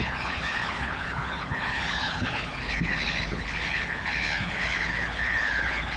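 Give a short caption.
A flock of waterbirds calling continuously, many overlapping calls at once.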